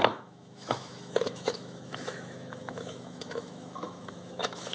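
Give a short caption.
Irregular sharp clicks and sputtering taps as white glue is squeezed from a bottle into a bowl.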